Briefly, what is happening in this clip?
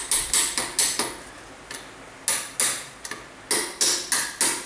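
Hammer blows driving a part into the hub of a motorcycle front wheel.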